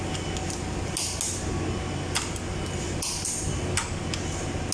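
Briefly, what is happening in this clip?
Sharp metal clicks of a wrench working on the valve rocker arms and adjusting screws of a Perkins 2806C diesel engine during tappet clearance adjustment.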